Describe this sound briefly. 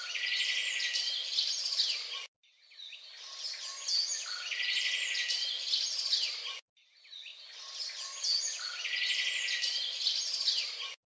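A short recording of birds and insects chirping, looped.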